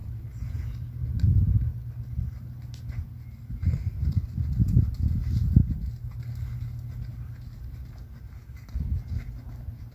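A horse's hoofbeats in the soft sand footing of an outdoor arena as it is ridden along the rail, with a low rumble underneath that swells about a second in and again from about three and a half to five and a half seconds in.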